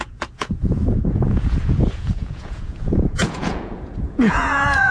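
A single shotgun shot about three and a half seconds in, over wind buffeting the microphone, with a few sharp clicks near the start. A man's voice calls out near the end.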